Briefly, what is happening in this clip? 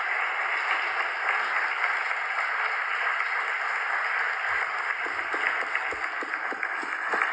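A large crowd applauding steadily, many hands clapping together.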